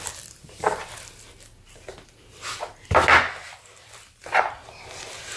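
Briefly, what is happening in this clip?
Fluffy, crunchy homemade slime being squeezed and kneaded by hand in a plastic bowl: irregular squishing and crackling, with the occasional knock against the bowl.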